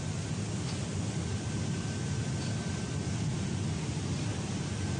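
Bubble-type seaweed washing machine running: water churning and rushing steadily as the air-bubble generator and spray pipes agitate the tank, with a faint high whine that comes and goes.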